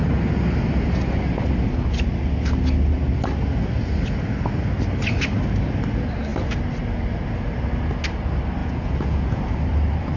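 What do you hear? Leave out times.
Tennis rally.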